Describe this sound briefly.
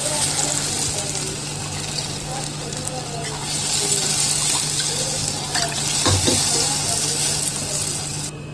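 Hot chicken broth poured onto small macaroni browned in ghee in a hot pot, sizzling and hissing steadily as it boils up over the pasta, with a few light clicks of a spoon.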